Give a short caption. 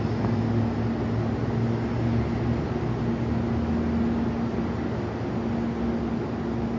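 Electric commuter train standing at a station platform, giving a steady hum with a constant droning tone.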